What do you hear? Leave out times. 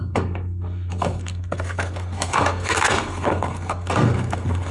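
Packaging being handled during an unboxing: irregular bursts of crinkling and rustling.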